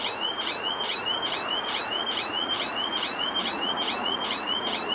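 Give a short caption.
Railroad level-crossing warning bell ringing continuously with rapid, evenly repeated strokes, the signal that a train is approaching.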